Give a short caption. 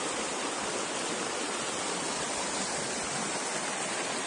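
Shallow, rocky stream flowing over stones and through riffles: a steady, unbroken rush of water.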